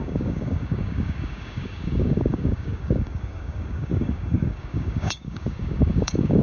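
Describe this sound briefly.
Wind buffeting the microphone in gusts.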